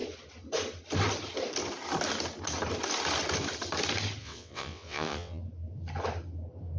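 Rustling and scraping from parts being handled while a window-blind rail is assembled at a workbench, nearly continuous for several seconds and then broken into shorter bursts, over a low steady hum.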